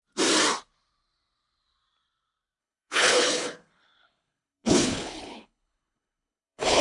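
Cobra hissing: four short, forceful hisses, each under a second long, coming a second or two apart.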